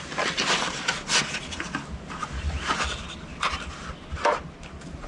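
Hands handling revolvers and a box of cartridges on a wooden rail: rubbing and rustling with scattered small clicks, and one sharp click about three-quarters of the way through.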